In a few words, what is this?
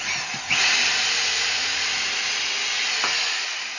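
hammer drill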